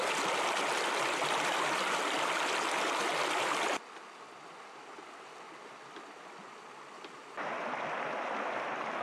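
Shallow stream running fast over rocks and pebbles, a loud, close rushing. About four seconds in it drops suddenly to a quieter, more distant flow, and comes back loud near the end.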